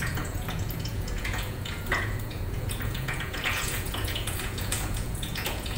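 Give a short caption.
Besan-battered potato slices deep-frying in hot oil in a kadhai: a faint, steady sizzle with scattered small crackles.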